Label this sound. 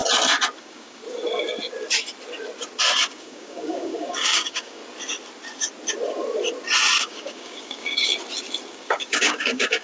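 cardboard scraping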